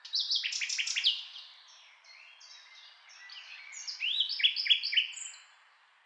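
Birds chirping faintly: two bursts of quick, high, falling chirps, the first about a quarter-second in and the second around four seconds in, over a light hiss.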